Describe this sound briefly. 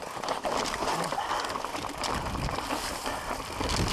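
Mountain bike descending a rough, rocky dirt trail: a continuous clatter and rattle of tyres striking rocks, chain slap and frame and suspension knocks.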